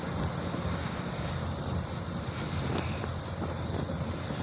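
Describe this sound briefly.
Steady engine drone and road noise of a moving vehicle, heard from on board.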